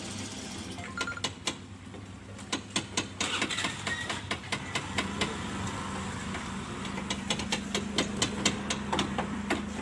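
Metal fuel-pump nozzle knocking and rattling against a car's filler neck as it is shaken, a long run of irregular sharp clicks and knocks starting about one and a half seconds in. A steady low hum runs underneath.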